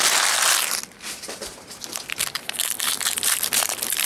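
Foil trading-card pack wrappers crinkling and tearing: a loud rush of crumpling foil about a second long at the start, then continued crackling as the next pack is handled and opened.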